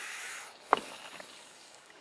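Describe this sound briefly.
Eastern hognose snake hissing defensively in long breaths.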